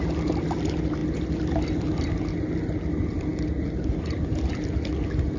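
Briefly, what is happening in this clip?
Small waves lapping and sloshing at the water's edge, over a steady low hum, with a few faint clicks scattered through.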